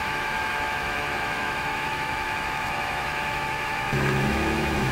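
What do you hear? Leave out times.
Steady electric whine of N scale model diesel locomotives' motors and gears as the train runs past.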